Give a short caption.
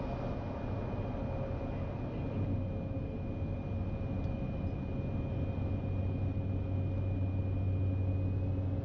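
Cessna 208EX Grand Caravan's single PT6A-140 turboprop engine and propeller running steadily, heard from inside the cockpit, with a thin high steady tone over it for most of the time.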